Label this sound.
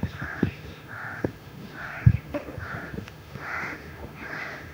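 bird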